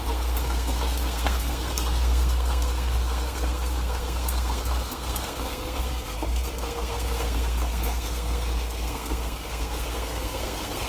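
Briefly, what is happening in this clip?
Light rain falling, a steady even hiss with a low rumble underneath.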